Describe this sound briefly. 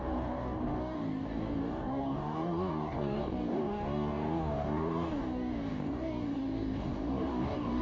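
Dirt bike engine running hard as it is ridden, its pitch rising and falling again and again with the throttle.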